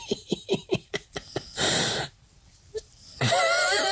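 A man laughing in quick, short breathy bursts, about five a second, then a breath, and near the end a longer voiced laugh that wavers in pitch.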